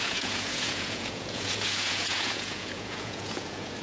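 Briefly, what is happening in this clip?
Weeds and brush rustling and swishing in several separate strokes as they are raked and pushed aside with a long pole.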